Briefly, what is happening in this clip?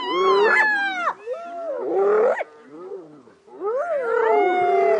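Several spotted hyenas calling at once: overlapping rising-and-falling squealing whoops.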